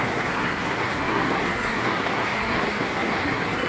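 Muddy floodwater rushing in a fast, churning torrent: a steady, even rush of water.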